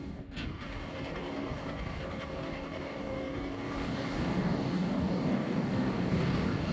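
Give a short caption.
E&F Miler kiddie roller coaster train running on its steel track.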